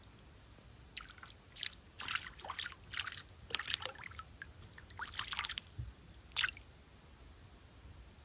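A small hooked fish splashing and thrashing at the water's surface as it is drawn in on a float rod: a run of short splashes over about five seconds, the loudest about three and a half seconds in, dying away about six and a half seconds in.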